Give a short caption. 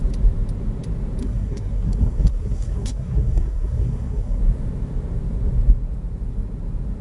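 Car driving along: a steady low rumble of road and engine noise.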